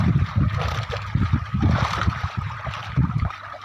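Water splashing and churning in irregular slaps as a crowded mass of fish, largely catla, thrashes in a drag net pulled close to the pond bank. It eases off about three and a half seconds in.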